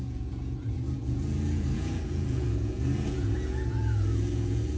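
Monster truck engine revving and pulling hard as the truck drives up and over two parked cars, its pitch rising and falling with the throttle.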